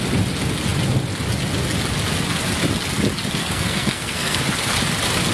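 Heavy rain pouring down on a street and parked cars: a steady, dense hiss of falling water.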